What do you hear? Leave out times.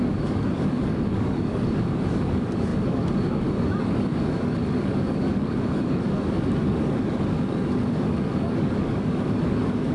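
Steady low cabin rumble inside a Boeing 767-300 airliner taxiing, its twin turbofan engines at taxi power, with a faint steady high whine above it.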